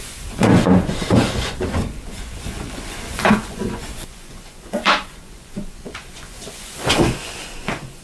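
Drawers of a chest of drawers being pulled open and pushed shut: a run of knocks and bumps, loudest about a second in, with further ones at about three and a half, five and seven seconds.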